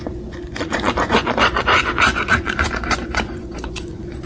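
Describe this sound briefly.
A pizza-cutter wheel rolling through the baked crust of a pizza: a run of quick, scratchy, crackling clicks as the crust breaks under the blade, over a faint steady hum.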